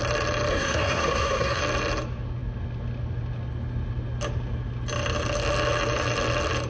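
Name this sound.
bench grinder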